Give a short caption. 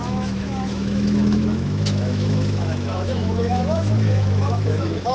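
A car's engine idling with a steady low hum under indistinct voices of people talking nearby.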